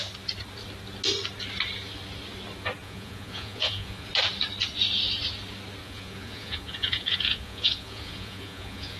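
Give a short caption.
Scissors cutting through paper: irregular runs of quiet snips and short rasps as the blades close.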